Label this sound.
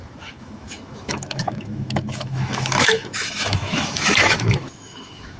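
car door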